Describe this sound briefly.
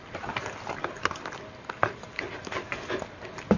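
Cat chewing and biting pieces of yellowtail.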